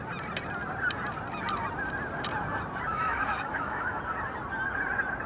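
A large flock of wild geese honking in flight, many calls overlapping into a continuous chorus.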